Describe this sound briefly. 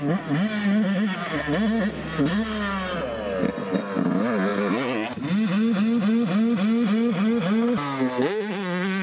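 Yamaha YZ125 two-stroke dirt bike with a Pro Circuit exhaust, revving hard on a supercross track. The pitch climbs and drops again and again as the throttle is opened and chopped through the jumps.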